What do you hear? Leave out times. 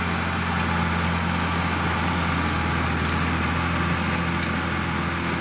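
John Deere 6150R tractor's six-cylinder diesel engine running steadily under load while pulling a five-furrow semi-mounted plough through the soil.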